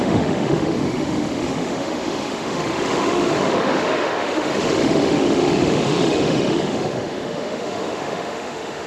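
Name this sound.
ocean waves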